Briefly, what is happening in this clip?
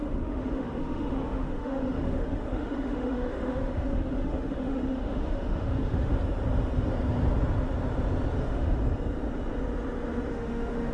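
Mountain bike's knobby tyres humming on asphalt while rolling fast downhill, with wind buffeting the microphone.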